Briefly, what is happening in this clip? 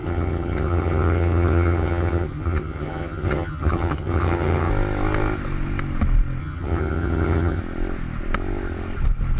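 Honda XR70 pit bike's single-cylinder four-stroke engine, bored out with an 88cc big bore kit and race cam, revving up and dropping back again and again under riding load.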